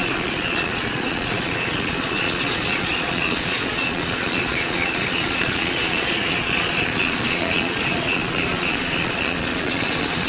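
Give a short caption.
Steady chorus of insects.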